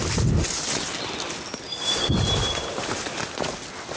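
Footsteps and rustling as someone pushes through jungle undergrowth over leaf litter and branches, with a heavy footfall thud about two seconds in, the loudest sound. A thin, high, steady call sounds faintly for about a second around the same time.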